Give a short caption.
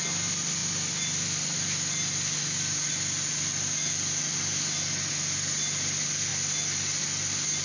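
Steady machine hum with a constant high-pitched hiss, unchanging in level, from equipment running in the endoscopy room.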